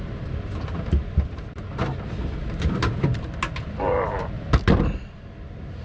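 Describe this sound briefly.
Clunks and knocks of heavy lithium battery cases being wrestled into a boat's battery compartment.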